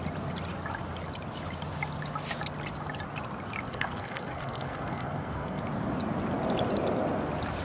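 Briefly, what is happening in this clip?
Water trickling steadily from a sump pump's discharge pipe into a ditch full of standing water.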